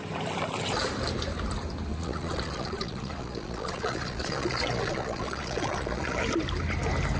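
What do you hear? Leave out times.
Shallow river current trickling and gurgling quietly, with scattered small splashes of a person wading through the water in waders.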